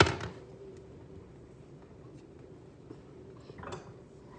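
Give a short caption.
Metal kitchen utensils clattering on a stovetop and counter.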